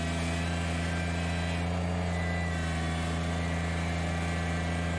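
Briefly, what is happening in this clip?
Kubota BX sub-compact tractor's three-cylinder diesel engine running steadily under load as the tractor pushes deep snow, with a thin higher whine above the engine note that shifts slightly in pitch now and then.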